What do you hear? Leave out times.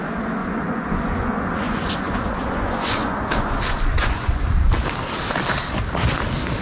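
Footsteps of a person walking on a dirt trail strewn with dry leaves: irregular short scuffs and crunches over a low steady rumble.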